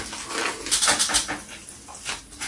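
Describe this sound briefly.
Polystyrene takeaway box being handled on a table: scattered clicks, taps and squeaks.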